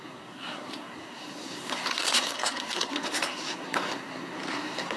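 Clumps of sand and snow thrown up by another off-road truck hitting the windshield and body of a vehicle, heard from inside the cab: a handful of sharp, separate hits starting about two seconds in, over a low steady hum.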